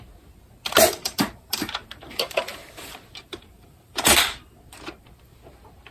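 Buzzbee Big Blast air-powered foam blaster being fired: a sharp, loud blast about a second in, then a few smaller knocks and rattles, and a second loud blast a little after four seconds.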